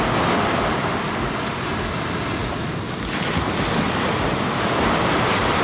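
Ocean surf breaking and washing onto the beach, steady and fairly loud, with wind buffeting the microphone.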